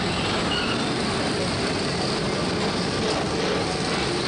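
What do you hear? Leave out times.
Magic Kingdom PeopleMover ride car running steadily along its elevated track: an even, unbroken running noise from the moving open car.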